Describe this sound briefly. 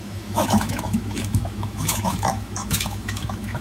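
Yorkshire terrier chewing and lip-smacking on a bite of dog cupcake: faint, scattered wet clicks and crackles in a few short clusters.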